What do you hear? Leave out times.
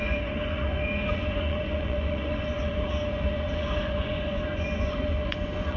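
Airport background noise heard from inside the terminal.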